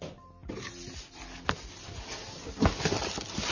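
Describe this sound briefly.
Plastic packaging crinkling and a cardboard box being rummaged as packed knives are lifted out.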